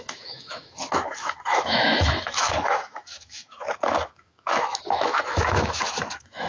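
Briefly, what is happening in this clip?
Hands handling and opening a small cardboard display box for a model car: irregular rubbing, scraping and clicks of the packaging, in uneven bursts with short gaps.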